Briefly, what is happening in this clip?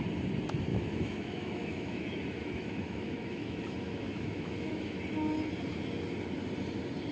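A cast net being hauled by hand into a wooden boat over a steady low rumble.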